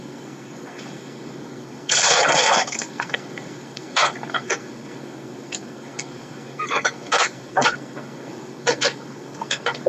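Clicks and taps of kitchen utensils and containers being handled on a counter. About two seconds in there is a short burst of scraping or rustling, under a second long.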